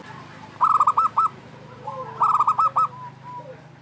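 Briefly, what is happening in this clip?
Zebra dove (perkutut) cooing.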